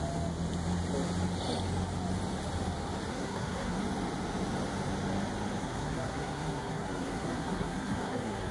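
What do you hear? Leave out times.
Fire boat's engines running with a steady low hum under an even rushing noise as its water cannons spray.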